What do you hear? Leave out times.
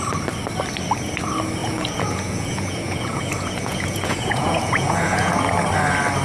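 A brief splash.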